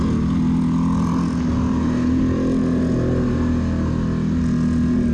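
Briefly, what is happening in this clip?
Polaris Sportsman 1000 ATV's twin-cylinder engine running under way at a steady cruising pitch, heard from the rider's own helmet camera over a low rumble of the ride.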